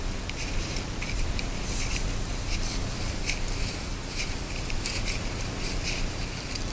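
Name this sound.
footsteps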